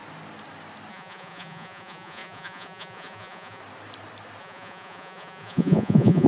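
Young black kitten eating mushed food from a person's palm: small, irregular wet licking and smacking clicks. Near the end a much louder, rough low noise starts and carries on.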